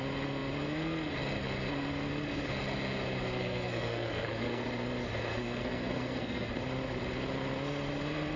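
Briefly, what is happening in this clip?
Speedway midget car engine heard from on board, running hard around a dirt oval.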